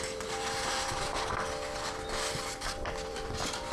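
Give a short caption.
Soft rustling and handling noise close to the microphone, with a few light clicks and knocks.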